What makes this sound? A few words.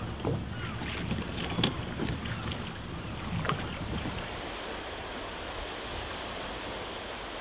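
rowboat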